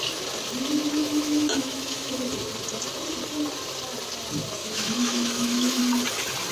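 Chopped onions frying in hot oil in an aluminium kadai: a steady sizzle, with a single sharp metal clink about one and a half seconds in. A low steady tone sounds twice over it, each time for about a second.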